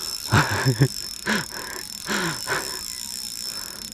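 Insects chirring in a steady high-pitched tone, with a man's short wordless vocal sounds, like mutters or grunts, three times: about half a second in, at a second and a half, and around two and a half seconds in.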